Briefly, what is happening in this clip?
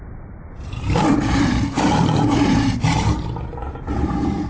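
A lion roaring, about four roars in a row.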